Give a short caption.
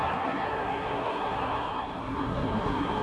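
The 2013 Audi A4's 1.8-litre turbocharged four-cylinder engine accelerating, its note climbing steadily in pitch.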